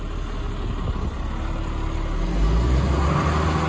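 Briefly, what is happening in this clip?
Tractor diesel engine running.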